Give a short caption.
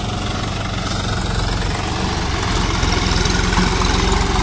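John Deere 5050D tractor's three-cylinder diesel engine running steadily under load as it pulls a tine cultivator through wet soil. The sound dips and swells a few times as the tractor moves past.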